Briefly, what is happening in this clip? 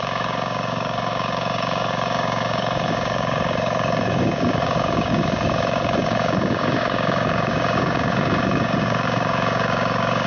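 Single-cylinder 10 hp diesel engine of a walk-behind power weeder running steadily under load as its tines till the soil, growing louder as it comes closer.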